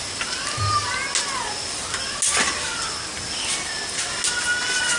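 Sharp clinks of steel plates and utensils, three of them, the loudest about halfway through. Faint rising-and-falling animal calls sound in the background.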